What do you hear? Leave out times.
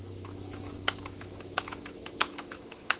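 Daisy 880 multi-pump air rifle being pumped up.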